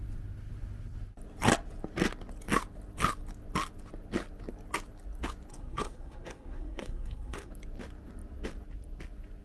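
Dry, uncooked Nissin Zero-Second Chicken Ramen noodles being chewed. Crunches come about two a second, starting about one and a half seconds in, and grow fainter toward the end.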